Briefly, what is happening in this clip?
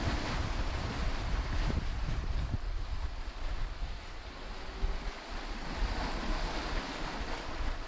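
Rush and splash of rough seawater churning in a sailing catamaran's wake, with wind buffeting the microphone.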